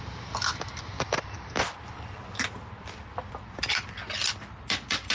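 A metal utensil clinking and scraping against an open tin can of wet cat food as the food is scooped out onto a plate: a string of sharp, irregular clinks, loudest near the end.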